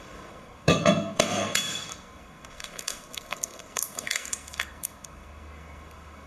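A hen's egg knocked against a stainless steel bowl: three or four sharp cracks with a short metallic ring about half a second in. Then a run of small clicks and crackles as the shell is pulled apart and the egg drops into the bowl.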